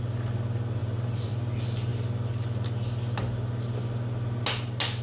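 A steady low hum, like a small motor or fan, with light kitchen clatter: two sharp knocks close together near the end.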